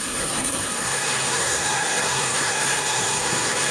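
Steady aircraft turbine noise from a C-5 on the ground: a constant rush of air with a whine of several steady tones, and a low hum that comes in about a second in.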